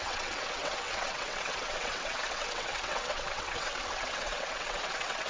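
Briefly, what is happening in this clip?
A small stream trickling and splashing over granite boulders.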